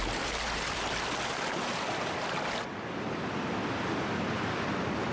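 Sea water splashing and streaming off a whale's tail flukes as it dives, opening with a deep low thud. About two and a half seconds in this gives way to a quieter, steady hiss of wind.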